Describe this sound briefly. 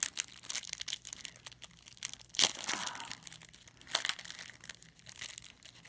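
Plastic wrapper of a pack of trading cards crinkling and tearing as it is worked open by hand, in irregular bursts with short pauses between.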